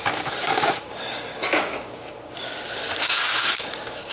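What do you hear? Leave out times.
Foil wrapper of a Panini Rookie Anthology hockey card pack crinkling and tearing as it is handled and ripped open by hand, in irregular bursts.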